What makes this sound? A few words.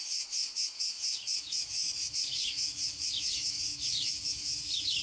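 insects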